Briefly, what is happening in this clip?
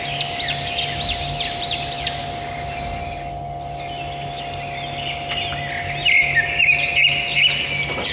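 Small birds chirping in scattered bursts of quick, high notes, with quieter gaps between the bursts.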